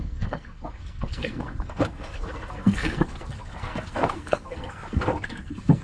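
Water splashing and trickling, with many small irregular knocks and drips.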